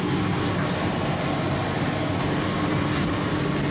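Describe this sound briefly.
Hotpoint NSWR843C front-loading washing machine in its final 1200 rpm spin, the drum and motor running at a steady high speed with an even low hum.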